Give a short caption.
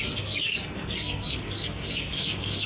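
A flock of week-old broiler chicks peeping.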